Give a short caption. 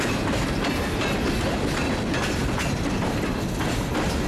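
Freight cars rolling past close by, steel wheels clicking over rail joints in a continuous clatter.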